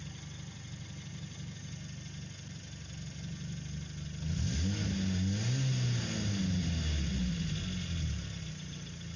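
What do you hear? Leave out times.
Renault Mégane Coupé Phase 1 idling, heard from under the car at an exhaust fitted with a new flexible pipe and resonator.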